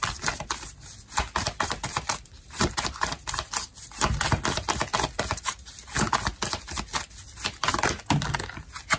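Deck of tarot cards being shuffled by hand: a quick, irregular patter of light clicks as the cards slap and slide against each other.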